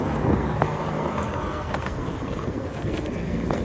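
Steady low wind noise on the microphone, with a few faint scattered taps.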